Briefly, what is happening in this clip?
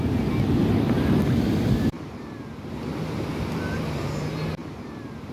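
Heavy surf breaking and washing up the beach, with wind on the microphone.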